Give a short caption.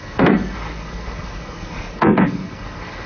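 Heavy knocks at a slow, uneven pace.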